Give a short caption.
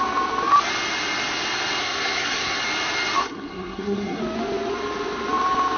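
AntMiner S9 Bitcoin miner's cooling fans running fast: a loud whine of steady tones over a rushing hiss.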